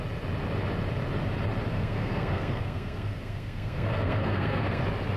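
Steady rushing roar of a gas gusher blowing out of a drilling-rig wellhead, growing louder and hissier about three and a half seconds in.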